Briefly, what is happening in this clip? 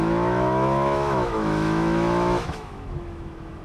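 BMW E93 M3's V8 with a full aftermarket exhaust revving hard up through the gears, its pitch climbing and dropping back at each quick upshift.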